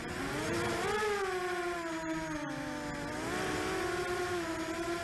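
Vortex 250 Pro racing quadcopter's brushless motors and propellers whining in fast flight, the pitch rising about a second in, sinking, then rising again past the middle as the throttle changes.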